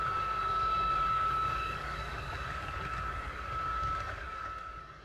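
Model ICE 4 train running past on the model railway track: a steady high whine over a low rolling rumble. It swells twice as the train passes and fades away near the end.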